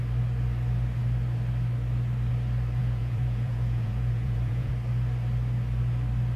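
A steady low hum of background noise, even and unchanging, with no speech.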